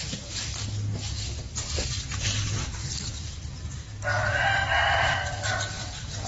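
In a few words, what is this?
rooster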